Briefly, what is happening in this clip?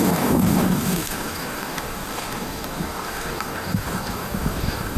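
Dry soil being scraped back into a small dug pit.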